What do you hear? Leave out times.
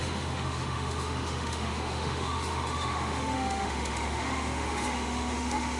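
Hydraulic excavator's diesel engine running loud and steady close by, with scattered clanks from its steel tracks and bucket as it moves.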